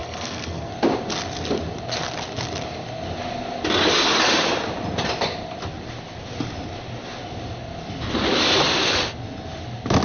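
Black plastic bread crates of bagged buns being handled and stacked: sharp plastic knocks about half a second in and near the end, and two loud scraping noises of under a second each, around three and a half and eight and a half seconds in. A steady hum from the packing-line machinery runs underneath.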